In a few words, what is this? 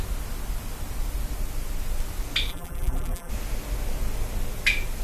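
pet bird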